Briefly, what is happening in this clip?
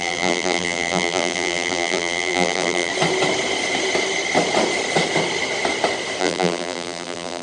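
E261-series Saphir Odoriko electric train running slowly past at close range. Its wheels clack over rail joints, more often and louder as it gathers speed, over a steady high wheel squeal.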